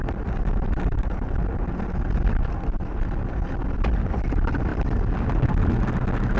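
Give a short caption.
Car dashcam audio of a moving car: a fading rumble of road noise.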